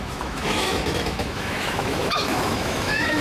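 Children playing: unworded shouts and chatter of young kids, with high-pitched squeals in the last second or so.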